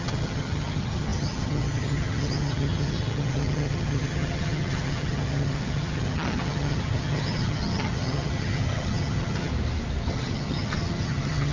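Street traffic: a steady low rumble of vehicle engines going past, with one sharp click about six and a half seconds in.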